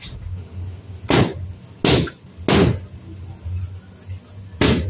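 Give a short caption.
Party balloons being popped one after another.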